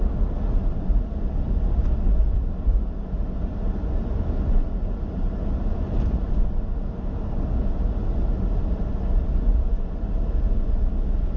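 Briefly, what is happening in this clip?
Car driving: a steady low rumble of engine and tyre noise on the road, unbroken throughout.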